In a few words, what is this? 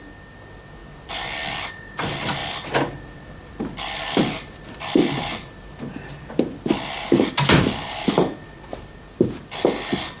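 telephone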